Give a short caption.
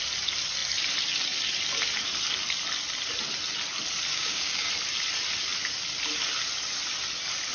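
Thin slices of soy-marinated beef frying in hot oil in a wok.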